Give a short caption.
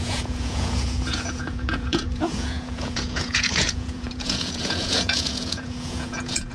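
Metal clinks, clicks and rattles of a small metal-and-glass candle lantern being handled while its tealight is lit.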